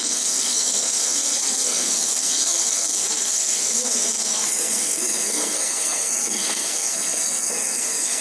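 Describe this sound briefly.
Steady high-pitched hiss from a 50 W fiber laser cutting machine as it cuts thin metal sheet.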